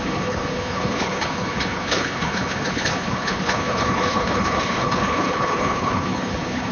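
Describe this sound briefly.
Horizontal hydraulic baler running with a steady mechanical hum and whine.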